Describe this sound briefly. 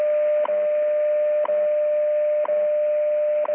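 WWV time signal station received on 5 MHz shortwave through a Tecsun PL-600 radio's speaker.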